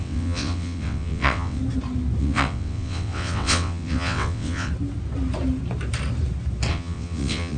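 Small, irregularly spaced clicks and taps of pencils and crayons on desks as children draw, over a steady low room hum.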